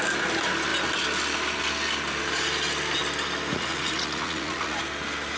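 Steady engine hum under a constant hiss, with a few faint scattered clicks.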